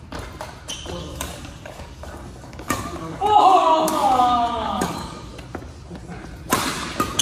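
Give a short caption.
Badminton rackets striking a shuttlecock through doubles rallies.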